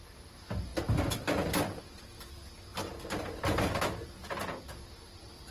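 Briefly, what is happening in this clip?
Knocks and clatter of hard objects being handled, in two bursts.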